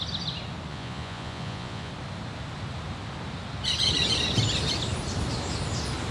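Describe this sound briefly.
Wild birds chirping and calling in the morning.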